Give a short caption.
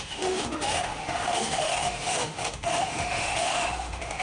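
A straightedge scraping and rubbing against fresh cement render, in irregular strokes.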